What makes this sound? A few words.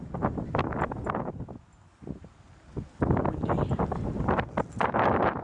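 wind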